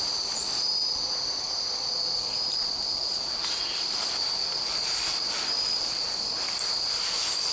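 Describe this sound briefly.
Insects trilling in one steady, high, unbroken drone.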